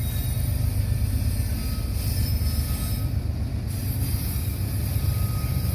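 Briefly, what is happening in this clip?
Union Pacific diesel freight locomotives pulling an intermodal train: a deep engine rumble that grows louder as they approach and go by.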